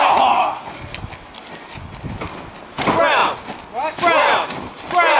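Wordless yells in four short bursts, the first and loudest at the start, with a few light thuds in between.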